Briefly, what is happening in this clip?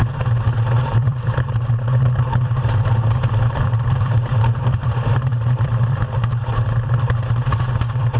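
Ice yacht sailing at speed: its runners rumbling steadily over the ice with a constant low hum, and wind rushing past.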